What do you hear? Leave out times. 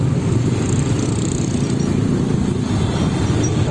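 Motorcycle engine running with the steady low rumble of surrounding road traffic in slow, congested traffic.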